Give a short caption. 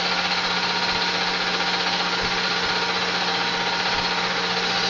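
Super 8 film projector running: a steady motor hum and whir with several fixed tones, unchanged through the cuts between shots.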